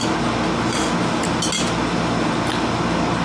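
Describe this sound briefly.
A few short, light clinks of a metal spoon against a ceramic soup bowl while eating, over a steady low hum.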